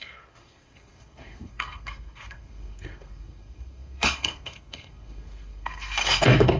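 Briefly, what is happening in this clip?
Disc cases and packaging being handled.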